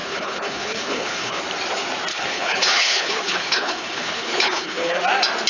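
Steady hiss with scattered metallic clinks and scrapes from hand work on a diesel engine, with louder bursts of hiss about two and a half seconds in and near the end.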